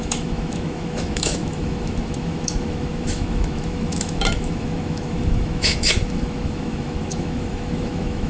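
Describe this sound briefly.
Cooked crab shell cracking and clicking in the fingers as the legs and claws are broken apart and picked at, in scattered small snaps, over a steady background hum.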